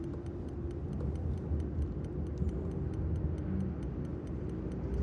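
A car's indicator flasher ticking evenly, about four times a second, inside the cabin over low road rumble. A faint whine rises slightly in pitch near the end.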